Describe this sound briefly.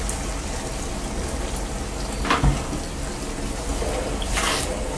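Keema simmering in a pan of added water, a steady bubbling and spluttering.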